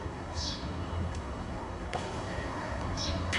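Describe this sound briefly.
Small birds chirping.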